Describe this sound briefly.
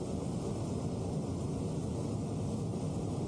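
Bugatti Chiron's quad-turbo W16 at full throttle at very high speed, climbing from under 200 to over 400 km/h: a loud, steady rush of engine, wind and tyre noise that is mostly low-pitched, heard from inside the car.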